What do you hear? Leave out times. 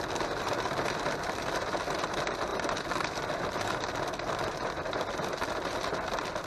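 Hail and heavy rain drumming on a car's roof and windshield, heard from inside the cabin: a loud, dense, steady clatter of countless small hits.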